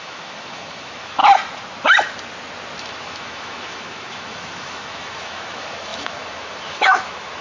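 Small dog barking at moving water: two sharp barks about a second in, half a second apart, and a third near the end, over a faint steady hiss.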